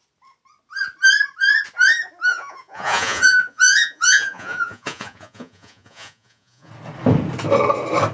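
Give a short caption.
American Pit Bull Terrier whining in strings of short, high, rising-and-falling cries broken by pauses.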